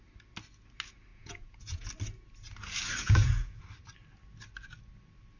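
A 3D-printed plastic connector panel being handled and fitted against the transformer's plastic holder. Light clicks come first, then a scraping rub that ends in a sharp knock about three seconds in, and a few faint clicks near the end.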